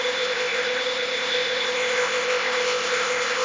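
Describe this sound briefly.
Vacuum cleaner running steadily with a constant whine, its brush nozzle drawn over a bare balsa wing frame to clear sanding dust before covering.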